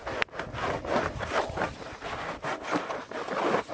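Plastic tool rubbing and scraping between a sheet of winter birch bark and the log as the bark is prised loose, in repeated strokes about two or three a second. There is a sharp click about half a second in.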